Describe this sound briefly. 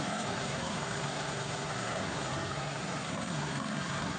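Small petrol engine of a Scorpion Mk.3 paintball mini tank running steadily as the tank drives across grass, growing fainter as it moves away.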